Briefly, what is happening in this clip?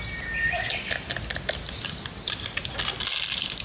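Rustling and crinkling of things handled at a camp table.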